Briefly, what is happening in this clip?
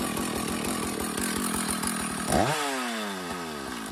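Husqvarna 1100CD two-stroke chainsaw engine running fast and steady.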